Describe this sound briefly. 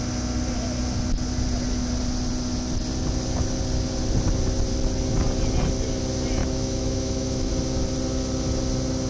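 Towing motorboat's engine running steadily at speed, heard from aboard, under a constant rush of wind and water.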